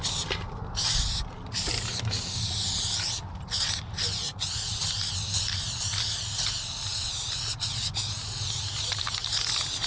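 Aerosol spray can spraying paint onto a rough concrete wall in hissing passes, stopping briefly several times in the first half, then spraying without a break from about four and a half seconds in. A low rumble runs underneath.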